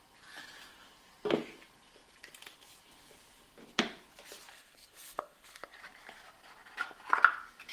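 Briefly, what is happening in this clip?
Cardboard packaging being handled: a small cardboard box slid out of its sleeve and pulled apart, with soft scraping and a few sharp knocks of cardboard set down.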